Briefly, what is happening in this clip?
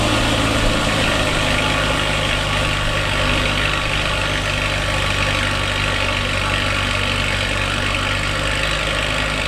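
Engine driving a Frick circular sawmill, running steadily with a constant hum.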